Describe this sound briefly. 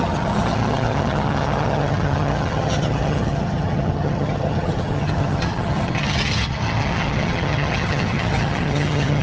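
Heavy diesel dump-truck engines running steadily with a low, even drone.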